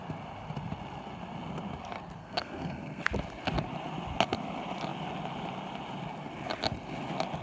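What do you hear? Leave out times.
Penny-style plastic cruiser skateboard rolling on a concrete sidewalk.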